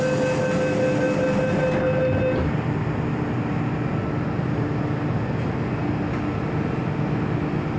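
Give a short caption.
MTR M-Train at a station platform.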